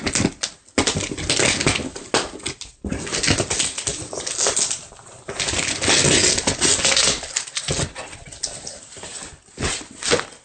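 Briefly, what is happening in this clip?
Packaging being torn open and handled: irregular crinkling, rustling and ripping of a cardboard box, packing tape and plastic wrap, in uneven bursts with short pauses.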